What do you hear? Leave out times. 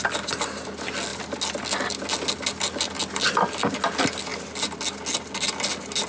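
Ratchet wrench undoing a 10 mm bolt that holds a carburetor to the intake manifold of a 125 cc ATV engine: first a few scattered metal clicks and taps.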